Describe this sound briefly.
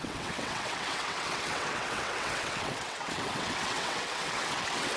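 Choppy sea surf washing and breaking against a rocky shore, with wind noise on the microphone.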